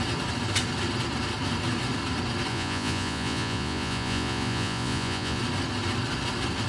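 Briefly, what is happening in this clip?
Steady mechanical hum of a running machine, with a couple of faint clicks.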